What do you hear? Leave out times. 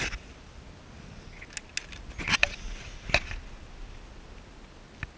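Handling noises in a small room: a few sharp clicks and a short rustling scrape as curtains are drawn back and a window is opened.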